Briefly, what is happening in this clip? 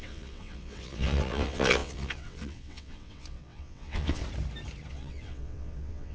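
Vehicle driving slowly over a rough, rutted dirt road, heard from inside the cab: a steady low engine hum with several loud knocks and rattles as the body jolts over bumps and ruts.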